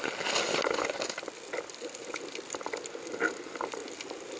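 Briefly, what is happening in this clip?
Underwater ambience picked up by a submerged camera: a faint, steady crackle peppered with small clicks.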